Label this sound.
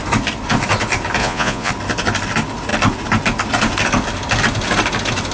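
cat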